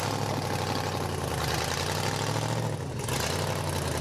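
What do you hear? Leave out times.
Off-road competition truck's engine revving hard, its pitch rising and falling again and again as the throttle is worked on and off.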